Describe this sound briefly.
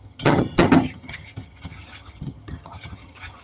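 Flour and salt being mixed by hand in a stainless steel mixing bowl.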